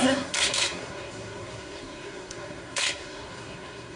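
A camera shutter clicking twice in quick succession just under a second in, and once more about three seconds in, over a faint steady background hum.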